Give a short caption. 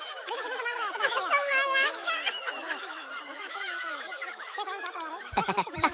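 Crowd of children shouting and laughing together, many voices at once. Late on, louder rapid bursts of laughter join in.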